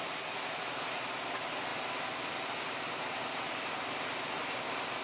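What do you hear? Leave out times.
A 1-inch pneumatic impact wrench running without a break as it drives lug nuts onto a truck's dual wheel.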